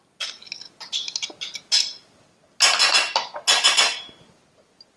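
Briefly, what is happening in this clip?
A fork scraping and tapping chopped onion out of a plastic chopper bowl into a stainless steel saucepan: a string of light clinks and scrapes.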